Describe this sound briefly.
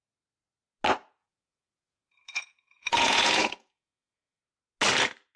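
Knife chopping an onion on a bamboo cutting board.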